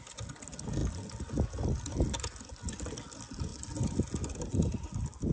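Hand-cranked metal meat grinder mincing raw red meat, the crank turned by hand with irregular low knocks a couple of times a second.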